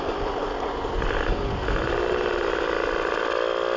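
Two-stroke engine of a modified Yamaha V80 fitted with a Ninja R cylinder block and head, running under way. Its note rises about two seconds in as the throttle opens, then holds higher and louder near the end.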